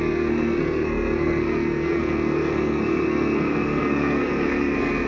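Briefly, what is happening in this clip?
Honda CB300F's single-cylinder engine running at a steady cruising speed.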